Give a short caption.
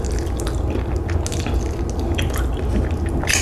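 Close-miked eating sounds of a person chewing fried chicken wings and sucking the meat off the bone: soft wet chewing, lip smacks and small clicks.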